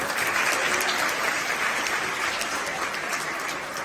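Audience applauding, a dense patter of many hands clapping that is fullest in the first half and slowly eases off toward the end.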